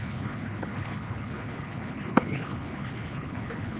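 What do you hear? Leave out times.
A basketball striking hard surfaces on an outdoor court.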